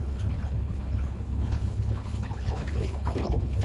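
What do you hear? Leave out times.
Boat underway on a river: water splashing and slapping against the hull over a steady low rumble.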